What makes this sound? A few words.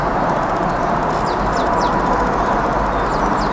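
bird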